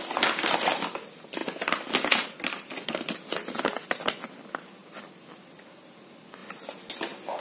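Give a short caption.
Clear plastic bags crinkling and rustling as hands unwrap and handle motorcycle handguard parts, in irregular bursts.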